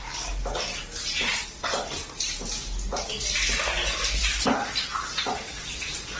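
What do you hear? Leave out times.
Tap water running and splashing over a puppy being rinsed in its bath, with uneven splashes onto the tiled floor.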